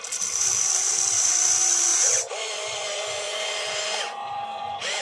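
Small electric motors and gearboxes of an RC excavator whining as the boom and bucket move through the dirt. A high steady whine drops to a lower one about two seconds in, and the pitch glides up and down as each motion starts and stops.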